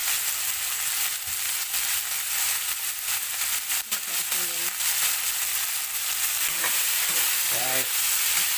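Pork pieces with garlic and onion sizzling steadily in hot oil in a steel wok, with scattered clicks and, near the end, a metal spatula scraping and stirring the meat.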